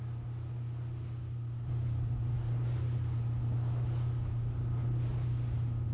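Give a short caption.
Boat's outboard motor running steadily under way, with wind buffeting the microphone.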